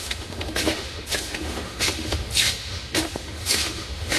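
Footsteps scuffing along the concrete floor of a round drain tunnel, about two steps a second at a steady walking pace, over a low steady rumble.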